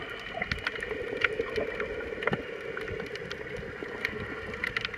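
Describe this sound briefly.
Underwater sound picked up by a camera below the sea surface: a steady high whining hum with irregular low thumps and knocks of moving water.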